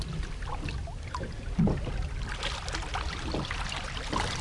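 Water lapping and trickling against a small boat's hull over a low steady rumble, with one low thump about two seconds in. Small splashes come in the second half as a hooked spurdog thrashes at the surface on the line.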